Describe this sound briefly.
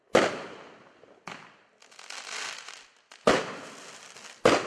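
Consumer 8-shot firework cakes (Swanky Monkey and Mustang) firing a sequence of shots.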